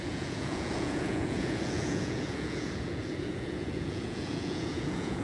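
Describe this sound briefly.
Rough Black Sea surf breaking and washing onto a sand-and-pebble beach, with wind buffeting the microphone: a steady rushing noise that swells and eases.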